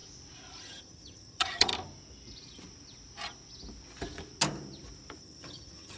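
Insects chirring steadily in the background, broken by several sharp clacks of metal cooking tools being handled and set down at a griddle, the loudest about one and a half seconds in and about four and a half seconds in.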